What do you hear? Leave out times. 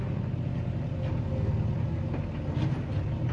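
Diesel engines of JCB 3DX backhoe loaders running steadily while digging, a low rumble with a steady hum above it.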